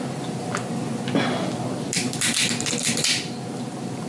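Crab legs being eaten at close range: a quick run of sharp, crackly clicks lasting about a second, near the middle, with a faint click and a soft rustle before it.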